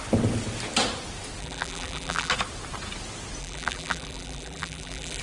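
Handling of a cardboard watch box and its packaging: a few soft rustles early on, then scattered light clicks and taps, the sharpest about two seconds in.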